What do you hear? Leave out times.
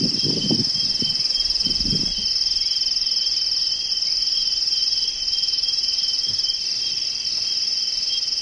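Crickets shrilling steadily at two high pitches in the dusk savanna.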